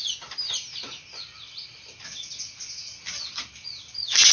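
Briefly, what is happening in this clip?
Small birds chirping steadily in the background.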